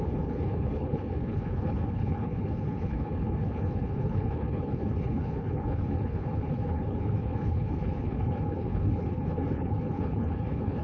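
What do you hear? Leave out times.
Steady cabin noise of an Airbus A319-132 climbing after takeoff, heard from a window seat over the wing: a deep, even drone from its IAE V2500 turbofan engines with a faint steady whine above it.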